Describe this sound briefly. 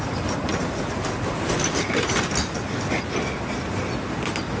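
Scattered plastic clicks and knocks from a baby handling the toys on a plastic baby walker's tray.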